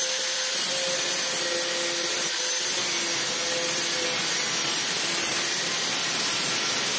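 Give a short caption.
A small electric motor running steadily with a loud hiss and a faint whine.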